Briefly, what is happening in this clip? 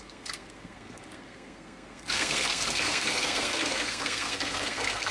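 Rice being washed by hand in a metal pot of water.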